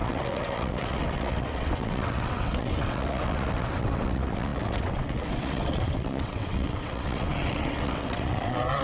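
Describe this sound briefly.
Dirt bike engine heard on board, close to the rider.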